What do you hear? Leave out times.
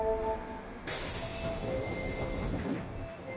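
Osaka Metro Tanimachi Line subway car with Hitachi GTO inverter drive running through the tunnel, heard from inside.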